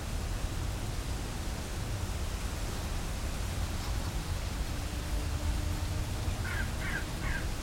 Cut Throat Lane, County Durham, UK - Underneath Sycamore Tree on Cut Throat Lane
Recording stood underneath large Sycamore Tree on Cut Throat Lane in County Durham. Wood Pigeon, Crows, insects and wind in leaves. Sounds of farm nearby. Recorded using Sony PCM-M10